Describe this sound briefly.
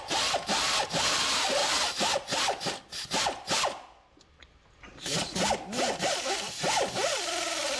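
Pneumatic air ratchet driving a thread-cutting tap into the blown-out spark plug hole of a Ford 5.4 Triton aluminum cylinder head, re-threading it for a repair insert.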